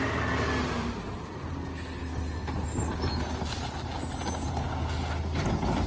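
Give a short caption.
Peterbilt 348 rear-load garbage truck with an EZ-Pack Goliath body at work.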